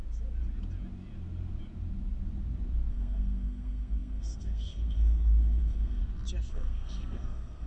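Honda CRX engine running at low speed as the car rolls slowly through the grid: a steady low rumble that swells about four and a half to five and a half seconds in.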